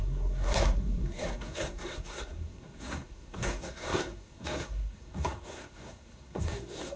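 Charcoal pencil scratching across a painted, textured canvas in a dozen or so short, unevenly spaced strokes.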